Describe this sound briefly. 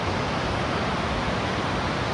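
White-water rapids of the Spokane River rushing with a steady, even roar.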